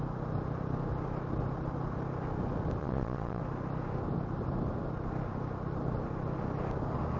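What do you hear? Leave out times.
Honda motor scooter engine running steadily at cruising speed, with wind and tyre noise from the road.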